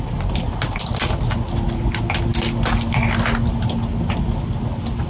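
Boiled crawfish shells being cracked and peeled apart by hand: scattered small clicks and crackles, with a few sharper cracks.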